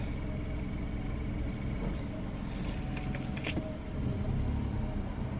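Car engine idling, heard from inside the cabin as a steady low rumble. A few light rustles and clicks come between about two and four seconds in.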